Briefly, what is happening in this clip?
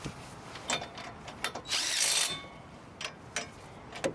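Metal clinks and several short bursts of ratchet clicking as the front brake caliper bracket bolts are run in and tightened.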